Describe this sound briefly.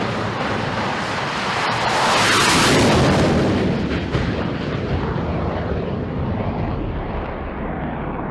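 Jet engine of an X-47B tailless drone giving a steady high whine.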